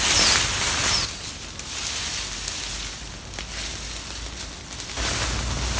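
Dry brush and leaf litter rustling and crunching as it is pulled up and gathered by hand, in two louder spells of about a second each, one just after the start and one near the end.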